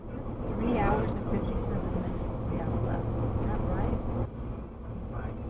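Steady road and engine rumble inside a moving car's cabin, with indistinct voices talking over it.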